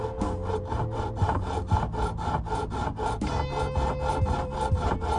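A fret-end file is drawn in repeated strokes along the edge of a guitar fretboard, rasping across the ends of the fret wire. It is levelling the protruding fret ends flush with the edge of the board.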